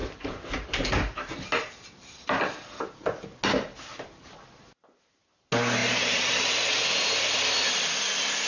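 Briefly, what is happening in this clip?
Handling clatter from fitting a saw blade and a wooden throat insert into a table saw: a string of irregular clicks, knocks and rubs.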